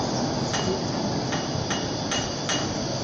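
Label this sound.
ticking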